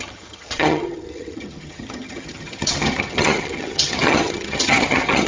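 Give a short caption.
Bicycle drivetrain turned by hand in a work stand.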